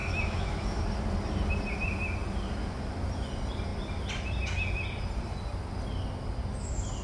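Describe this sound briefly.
Songbirds singing in the trees.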